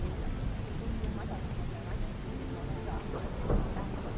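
A steady rain-and-thunder ambience track: heavy rain with a low thunder rumble underneath. Faint spoken affirmations are buried beneath the rain.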